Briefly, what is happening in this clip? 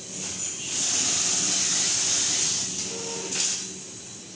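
Servo-drive impulse-seal bag-making machine running through its cycle.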